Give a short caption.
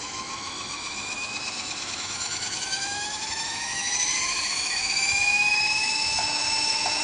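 Electric Align T-Rex 450 RC helicopter with a five-blade main rotor and four-blade tail rotor spooling up on the ground.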